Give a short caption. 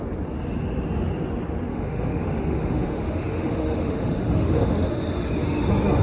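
Korail Class 341000 electric subway train pulling into an underground station, its rumble growing steadily louder.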